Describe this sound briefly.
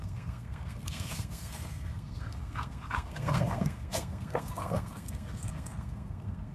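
Puppies playing, with short yips and whimpers over scuffling and clicking.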